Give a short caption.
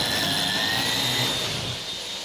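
Miele Duoflex HX1 cordless stick vacuum on a plush-pile carpet, starting with a rising whine, running briefly.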